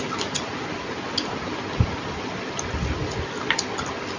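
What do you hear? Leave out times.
Close-up eating sounds from a person eating rice and curry by hand: scattered wet mouth clicks and smacks of chewing.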